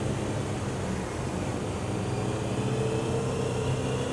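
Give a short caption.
Honda CBR600F sports bike's inline-four engine running at low speed among other motorcycles, picked up through a helmet microphone.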